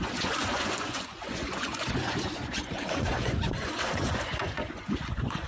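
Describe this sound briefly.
Water splashing and churning as a large skate thrashes its wings at the surface beside a boat, with a few sharp knocks and gusts of wind on the microphone.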